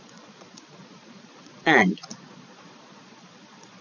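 A few faint computer keyboard keystrokes: a quick cluster of clicks in the first second and a single click near the end.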